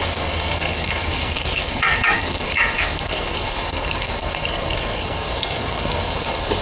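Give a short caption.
Vegetable slices frying in hot oil in a steel pan.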